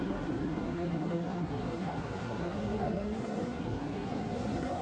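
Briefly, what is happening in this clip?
Keikyu 1000 series electric train pulling away from a platform, its traction motors whining and rising slowly in pitch as it accelerates.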